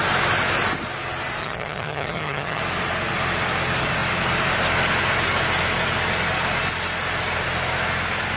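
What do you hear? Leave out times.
Tractor engine running steadily.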